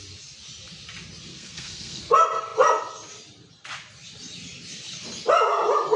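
Dog barking: two sharp barks about two seconds in, then a quick run of barks near the end.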